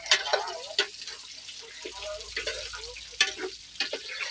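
A metal spoon scraping and knocking against an aluminium pot at irregular intervals as chunks of aubergine and potato are stirred into browned onions, with the frying sizzling under it.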